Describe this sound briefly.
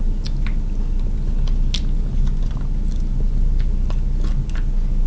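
A metal spoon scraping and clicking against crab shell as meat is scooped out, with close-miked chewing and mouth sounds, in scattered sharp clicks over a low steady hum.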